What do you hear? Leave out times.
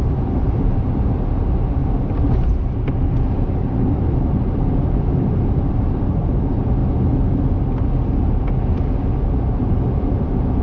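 Car driving at highway speed: a steady, low rumble of road and engine noise.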